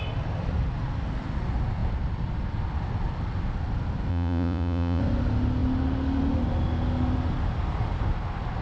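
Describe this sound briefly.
Motorcycle engine running steadily on the move, under a heavy low wind rumble on the microphone.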